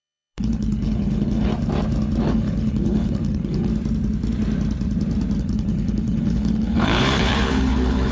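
ATV engine running as the quad rides along, a steady low drone that cuts in abruptly about half a second in. About seven seconds in the engine revs up, rising in pitch.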